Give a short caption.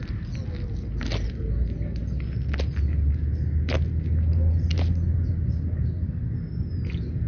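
Handling sounds of a cast net being picked over for small fish: scattered sharp clicks and soft rustling of the mesh.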